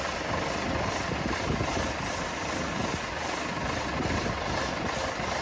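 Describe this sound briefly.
Scania R113 truck's diesel engine running steadily while the truck stands with its concrete mixer drum turning.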